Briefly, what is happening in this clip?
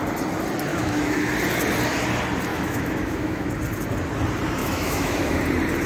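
Street traffic noise.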